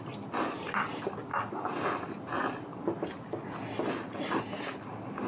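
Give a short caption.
Noodles being slurped from chopsticks in a string of short, hissing slurps, with a couple of sharp clicks of chopsticks against a bowl early on.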